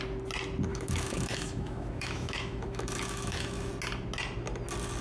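Marbles rolling and clattering down the wooden ramps of a Kiwi Crate marble timer: an irregular string of clicks and short rattles as they drop from ledge to ledge.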